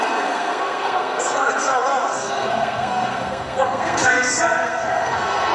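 A dance routine's soundtrack played over the hall speakers: a man's voice talking, with sharp thudding hits, and a deep bass that comes in about two and a half seconds in.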